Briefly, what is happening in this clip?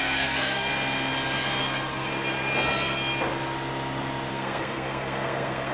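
Sawmill saw and machinery running steadily and cutting wood, with a constant hum and many high ringing tones.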